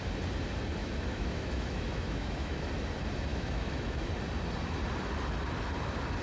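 Empty coal hopper cars of a freight train rolling past, a steady low noise of steel wheels on rail.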